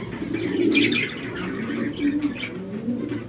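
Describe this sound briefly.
A flock of white ringneck doves cooing in a continuous low, wavering chorus.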